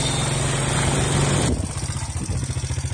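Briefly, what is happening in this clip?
A few clicks as a key is worked into a motorcycle's ignition.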